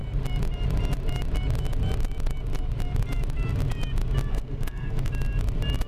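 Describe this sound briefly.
Steady rush of air in a glider's cockpit in flight, with the audio variometer beeping in tones that rise and fall in pitch, signalling lift as the glider climbs.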